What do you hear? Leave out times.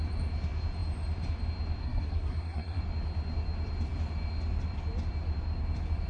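Indian Railways passenger coaches rolling slowly past, a steady low rumble with thin high squealing tones from the wheels and occasional faint clicks.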